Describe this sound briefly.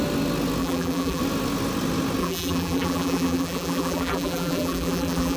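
JCB 3DX backhoe loader's diesel engine running at a steady pitch while the backhoe digs and loads soil.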